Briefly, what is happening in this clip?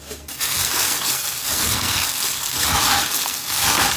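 A plastic-gloved hand kneading and squishing minced pork, chives and cabbage for gyoza filling in a stainless steel bowl.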